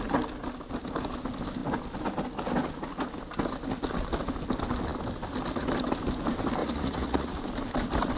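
Mountain bike rolling over a rough trail, with the frequent clatter and knocks of the bike over bumps and a steady low hum throughout.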